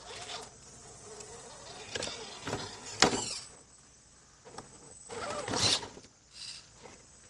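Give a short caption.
Redcat Gen8 Scout II scale RC rock crawler's electric motor and geared drivetrain whining in several short throttle bursts, its pitch rising and falling as it crawls over rocks.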